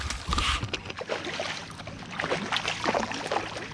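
Rainbow trout thrashing at the surface as it is scooped into a landing net: irregular splashes and water sloshing.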